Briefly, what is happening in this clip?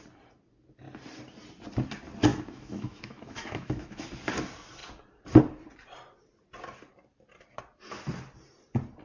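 Cardboard packaging being handled and opened on a wooden table: irregular knocks, scrapes and rustles of the box and its cardboard insert, with a few sharper knocks among them.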